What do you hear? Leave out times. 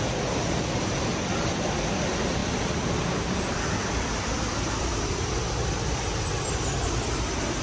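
Steady, loud rush of water, an even unbroken noise with no pauses or changes.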